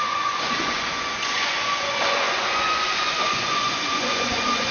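Ice hockey rink ambience during play: a steady rush of noise with a thin high whine running through it, and a single sharp knock about one and a half seconds in.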